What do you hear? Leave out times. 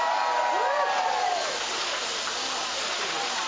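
Loud steady hiss of steam jets venting from the Man Engine, a giant mechanical miner puppet, with a crowd's voices and calls rising and falling over it.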